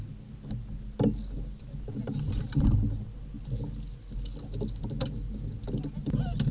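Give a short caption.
Water lapping and slapping against the hull of a small fishing boat, with a low rumble of wind and irregular knocks throughout.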